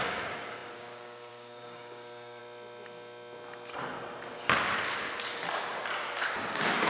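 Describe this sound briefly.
A steady electrical hum over the gym, broken by a few separate thuds of a basketball bouncing on the hardwood court.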